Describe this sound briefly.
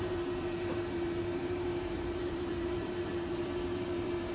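AWEA BM-1600 vertical machining center running with a steady hum, broken by a few sharp clicks and clunks.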